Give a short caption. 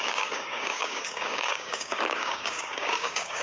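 Close-miked crunching and chewing of shaved ice eaten in big bites: a dense, irregular run of crisp crunches.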